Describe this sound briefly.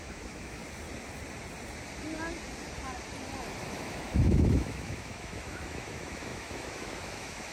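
Steady outdoor wash of small sea waves and wind on a beach.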